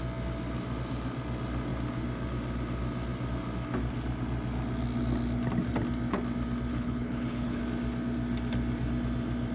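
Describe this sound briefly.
Steady machine hum, like a small fan motor running, under a low electrical hum.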